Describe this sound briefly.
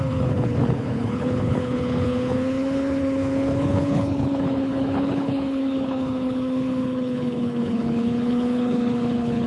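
Snowmobile engine running at a steady cruising speed.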